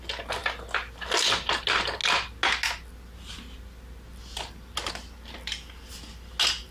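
Hard plastic parts of a Fisher-Price Imaginext Shark Bite Pirate Ship toy clicking and rattling as it is handled: faint, irregular short clicks and scrapes, a few sharper ones scattered through.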